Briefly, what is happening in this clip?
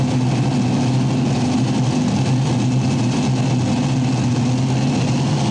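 Multi-engine supercharged unlimited modified pulling tractor.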